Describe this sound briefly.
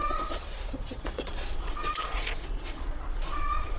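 Chickens clucking in short, repeated calls. Soft knocks from hands pressing dough on a wooden board run alongside.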